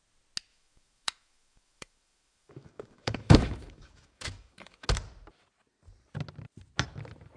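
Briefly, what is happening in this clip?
Thuds, knocks and rustles of trainers being pulled off and handled on a stage floor.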